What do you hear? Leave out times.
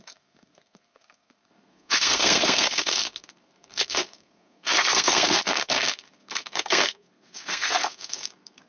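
Plastic grocery packaging crinkling and rustling as bags of spinach, tortilla chips and noodles are handled and set down, in irregular bursts separated by short silences.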